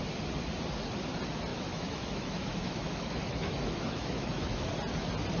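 Steady, unbroken rush of fast-flowing floodwater surging through a street.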